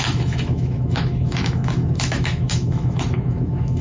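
Mouth chewing a sticky chewy ginger candy: irregular sharp wet clicks, several a second, over a steady low hum.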